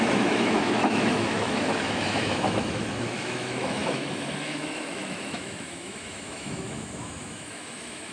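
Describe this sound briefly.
Tama Densha electric train of the Wakayama Electric Railway running past on the track, wheels clattering over the rails.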